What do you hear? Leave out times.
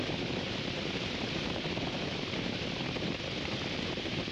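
Wind rushing over the microphone on a 2003 Harley-Davidson V-Rod at a steady cruising speed, with the liquid-cooled Revolution V-twin holding a steady, even note underneath.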